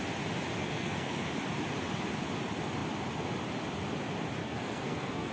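River water pouring over a concrete weir and churning through white-water rapids below it: a steady, even rushing.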